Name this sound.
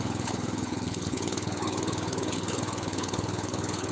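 tractor engine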